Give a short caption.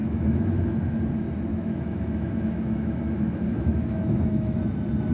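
Inside a London Underground S8 Stock train running at speed: a steady, even rumble of wheels on track. Faint thin whining tones sit above it and drift slightly in pitch.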